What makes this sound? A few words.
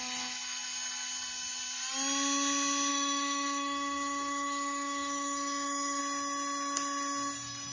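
tool grinder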